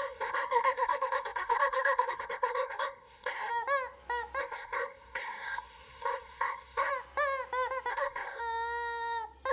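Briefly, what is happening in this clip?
Yellow rubber screaming chicken toy squeezed by hand over and over, giving a long string of loud squawks that each rise and fall in pitch, some short and some drawn out.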